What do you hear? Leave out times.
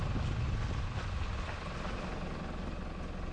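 A four-wheel-drive vehicle's engine running as it drives slowly over dirt tracks. Its low note steps up and down several times.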